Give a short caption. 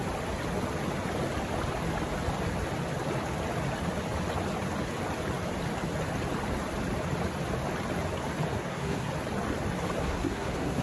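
River water running steadily over rocks: a constant, even rush with no breaks.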